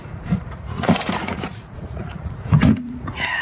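An old box being opened and handled: a click, a rustling scrape about half a second in, and a sharp knock near the end.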